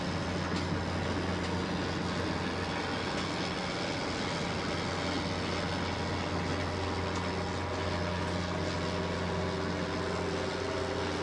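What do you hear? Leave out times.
Railroad locomotive running steadily.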